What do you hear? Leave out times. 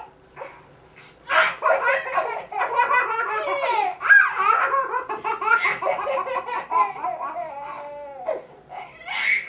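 Two toddlers laughing uncontrollably.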